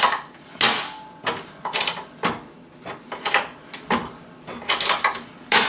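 Top-plate height-adjustment slider on a SilverCrest SKGE 2000 C3 contact grill being moved through its five positions, giving a string of sharp clicks at irregular intervals.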